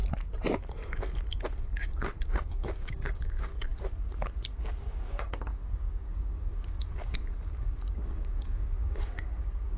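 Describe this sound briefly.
Close-up eating sounds of a person slurping and chewing noodles.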